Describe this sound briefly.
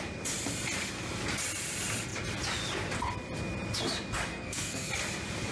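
Juneng automatic PET bottle blow moulding machine running.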